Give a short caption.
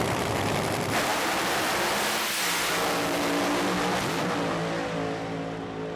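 Supercharged nitro-burning AA/FC funny car engines running at high revs on the drag strip.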